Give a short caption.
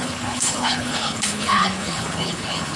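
Children's voices calling and chattering, with a few short splashes of water.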